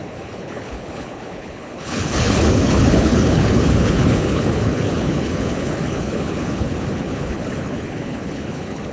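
Small waves washing at the shoreline, a steady rushing that swells about one and a half seconds in and then slowly eases.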